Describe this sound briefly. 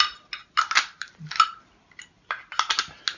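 Metal parts of a power mixer's blade assembly and its blade tool clinking and clicking together as the assembly is twisted loose by hand.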